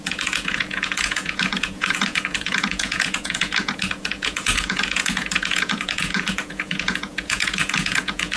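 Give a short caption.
Fast, continuous typing on an Akko SPR75 spring-mounted 75% mechanical keyboard fitted with Akko V3 Silver Pro linear switches and MDA-profile keycaps.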